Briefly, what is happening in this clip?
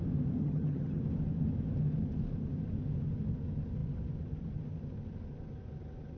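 Car engine and road noise heard from inside the cabin while driving.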